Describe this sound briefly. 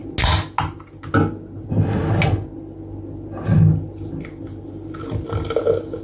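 A beer can being handled and opened: clicks and knocks.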